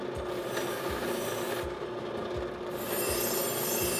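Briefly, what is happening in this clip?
A wire brush wheel spinning in a drill press scours a cast bronze cube: continuous scratchy rubbing of bristles on metal over the steady hum of the drill press.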